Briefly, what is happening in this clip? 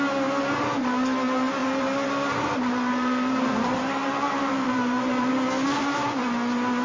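Sports car engine running hard.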